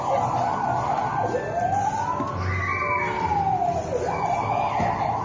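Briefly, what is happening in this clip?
A siren alternating between two patterns.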